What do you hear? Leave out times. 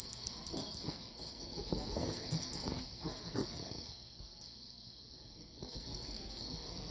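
Two small dogs scuffling and digging in blankets on a bed: rustling bedding and soft thumps.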